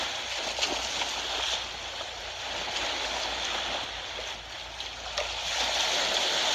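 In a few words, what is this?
ocean waves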